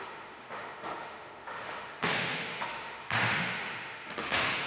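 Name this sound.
basketball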